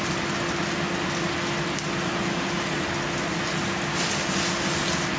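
Kitchen range hood fan running: a steady even hiss with a constant hum, with a few faint clicks of handling.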